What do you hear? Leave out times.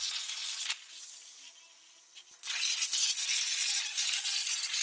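CNC plasma cutter torch cutting steel plate.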